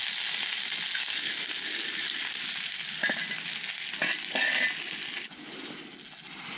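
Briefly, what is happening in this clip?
Sliced onions sizzling in a steel frying pan over a campfire, with a few sharp clicks from the axe head scraping and tapping on the pan as the onions are lifted out.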